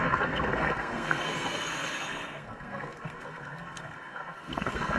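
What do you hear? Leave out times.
A scuba diver breathing through a regulator underwater.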